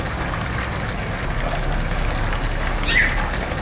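Steady outdoor background ambience with a low rumble, like distant traffic. A single short high note falling in pitch sounds once, about three seconds in.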